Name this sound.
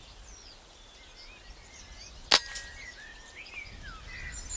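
air rifle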